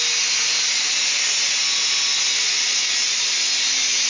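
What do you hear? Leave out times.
Handheld angle grinder with an abrasive disc cutting into metal webbing on a steel tube frame: a loud, steady hissing grind.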